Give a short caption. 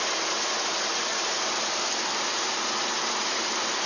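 Kubota ER470 combine harvester running, a steady dense engine and machinery noise.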